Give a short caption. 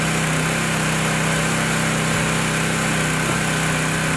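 Small gasoline engine of a hydraulic rescue-tool power unit running steadily, its pitch stepping up and down several times as the hydraulic cutters take load.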